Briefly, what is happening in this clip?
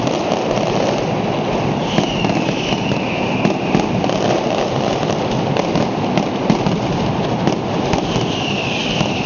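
Fireworks going off in a dense, unbroken barrage of crackling and bangs from rockets and firecrackers.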